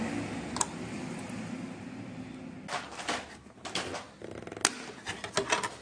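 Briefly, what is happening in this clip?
Plastic clicks and taps from fingers working the trail camera's SIM and card slots and battery compartment.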